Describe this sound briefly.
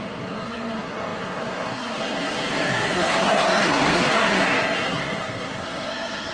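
A motor vehicle passing by.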